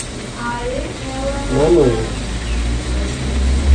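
A short stretch of faint, indistinct speech in the middle, over a steady low electrical hum.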